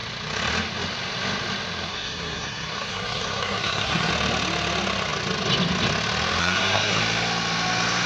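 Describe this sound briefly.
Tractor diesel engine running steadily.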